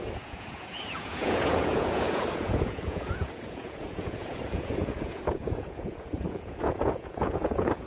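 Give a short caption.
Ocean surf breaking and washing over the shallows, with wind buffeting the microphone.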